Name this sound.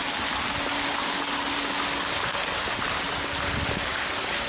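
fountain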